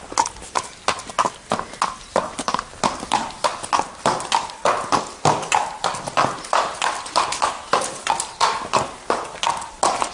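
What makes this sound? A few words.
horse hooves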